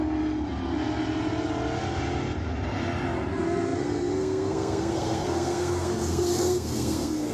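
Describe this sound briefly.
Several dirt-track race cars' engines running hard as they lap a dirt oval, the engine pitch rising and falling over and over as drivers get on and off the throttle.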